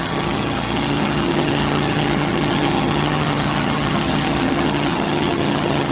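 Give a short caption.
Gasoline engine of a homemade bandsaw mill running steadily.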